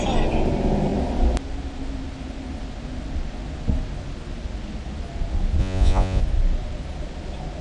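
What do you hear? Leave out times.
Motorhome driving on the road, heard from inside the cab as a steady low rumble of engine and tyres.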